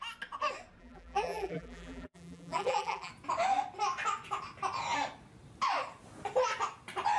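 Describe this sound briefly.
A baby laughing hard in quick repeated bursts.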